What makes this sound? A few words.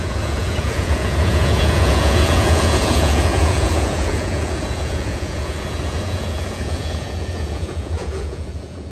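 freight train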